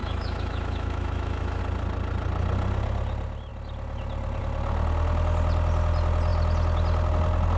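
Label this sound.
tractor engine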